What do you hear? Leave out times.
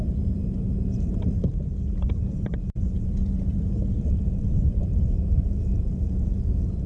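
Steady low rumble on the deck of a bass boat.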